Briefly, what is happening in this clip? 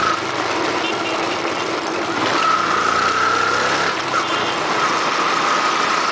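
Yamaha FZ16's 153 cc single-cylinder four-stroke engine pulling through the gears.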